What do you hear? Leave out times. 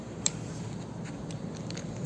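A cat's teeth gnawing and biting on a plastic clothes peg: faint, irregular clicks and crunches.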